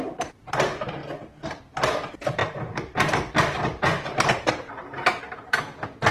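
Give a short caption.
Restored iron rim lock being worked.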